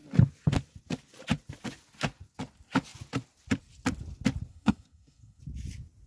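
A bundled-twig whisk beaten rhythmically through frothy liquid in a large aluminium pot, sloshing and slapping about three strokes a second. The beating stops about four and a half seconds in.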